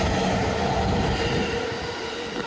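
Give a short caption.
E231-1000 series electric commuter train accelerating away, its inverter-driven traction motors whining in several tones that climb slowly in pitch over the rumble and clatter of the wheels on the rails.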